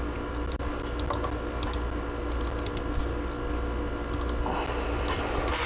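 Scattered, irregular clicks of a computer keyboard and mouse being worked, over a low steady hum.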